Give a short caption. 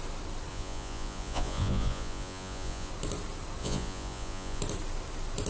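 Slow typing.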